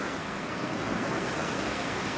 Mount Scopus, Jerusalem
Highway, birds, breeze.